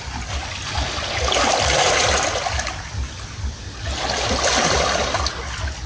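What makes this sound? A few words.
waves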